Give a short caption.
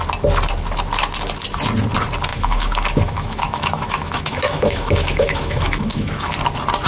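Wet chewing and mouth sounds of someone eating rice and curry by hand, a dense run of small clicks and squelches.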